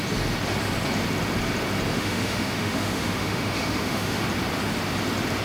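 Steady low rumble of background room noise in a lecture hall, with no speech.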